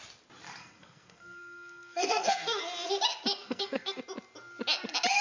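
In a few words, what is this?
child laughter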